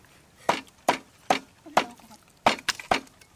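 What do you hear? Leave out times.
Knives chopping raw meat.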